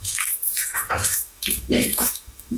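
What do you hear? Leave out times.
A hand squelching through thick gram-flour batter with grated potato in a bowl: faint, irregular wet squishes.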